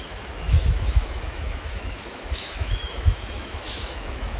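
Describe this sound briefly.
Outdoor ambience: short bird chirps come and go over a steady high insect drone, with irregular low rumbles on the microphone.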